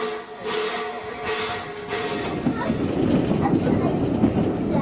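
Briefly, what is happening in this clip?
An A1X Terrier 0-6-0T steam tank locomotive standing at the platform, hissing steam in bursts.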